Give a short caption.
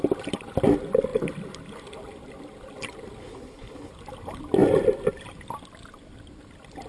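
Water sound heard underwater through a GoPro's waterproof housing: muffled sloshing and rushing with a few sharp knocks.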